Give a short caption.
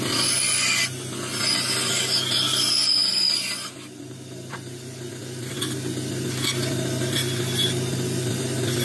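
Bandsaw running with a steady hum while its blade cuts tight curves through a block of wood, the cutting coming in repeated spurts of noise as the block is pushed and turned.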